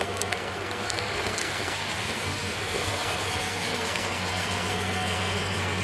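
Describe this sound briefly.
N-scale model trains running on the layout.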